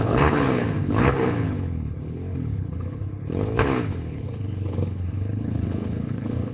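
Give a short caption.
Dirt bike engines revving hard up a steep dirt hill climb, pitch rising and falling repeatedly as the riders work the throttle.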